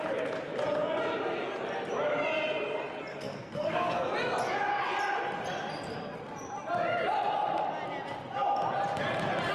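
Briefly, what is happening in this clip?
Basketballs bouncing on a hardwood gym floor during a youth basketball game, mixed with frequent shouts from players and spectators, all with the echo of a large gymnasium.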